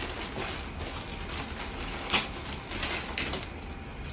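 Clear plastic packaging rustling and crinkling as it is opened, with light clicks of the plastic seed discs being handled. One sharper click about two seconds in.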